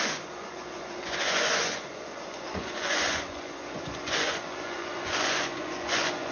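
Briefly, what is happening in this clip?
Carpet grooming rake dragged through the pile of freshly cleaned carpet: a series of scratchy, rasping strokes, a few long slow ones first.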